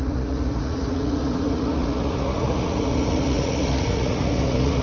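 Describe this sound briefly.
Snow groomer running close by.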